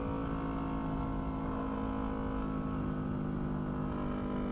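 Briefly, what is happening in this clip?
Yamaha R3's 321 cc parallel-twin engine under way at fairly steady revs.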